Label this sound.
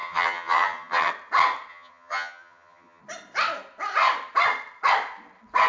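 dog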